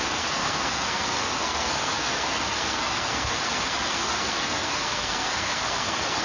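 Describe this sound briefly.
Steady rush of white water in a creek below the trail, an even noise that does not change.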